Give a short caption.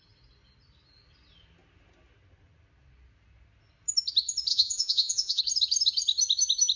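European goldfinch singing.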